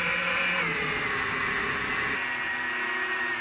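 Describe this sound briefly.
FPV quadcopter's motors and propellers whining close to the onboard microphone, the pitch stepping up and down again and again with throttle changes.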